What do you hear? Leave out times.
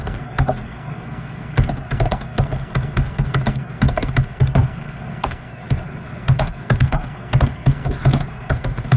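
Computer keyboard typing: quick runs of key clicks broken by short pauses, as a one-line note is typed.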